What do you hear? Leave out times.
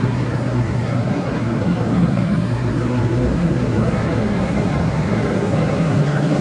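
Steady engine hum and tyre and road noise of a vehicle driving slowly in traffic, heard from inside the moving vehicle.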